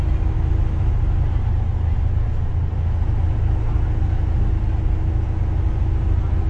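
Steady low engine drone and road rumble of an intercity coach cruising on the highway, heard from the driver's seat, with a faint steady hum over it.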